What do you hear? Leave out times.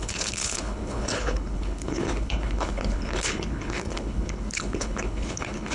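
Close-miked eating: bites into a crisp pastry and chewing, with many short crunchy crackles throughout.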